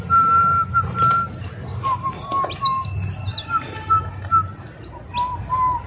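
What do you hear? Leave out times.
Week-old chicks chirping while they peck at feed, short high peeps scattered throughout, over a string of held whistled notes that step up and down in pitch like a tune.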